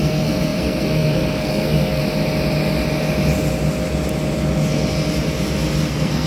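Steady machine hum with a faint steady tone, unchanging throughout.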